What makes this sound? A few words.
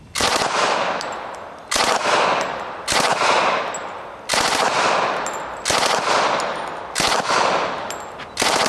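gun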